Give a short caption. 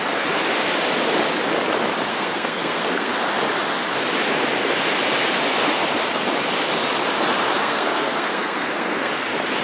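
Small sea waves breaking and washing up a sandy beach.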